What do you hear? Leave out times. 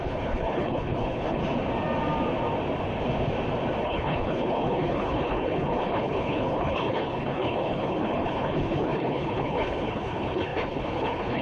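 Passenger train coach running on the track, heard from its open doorway.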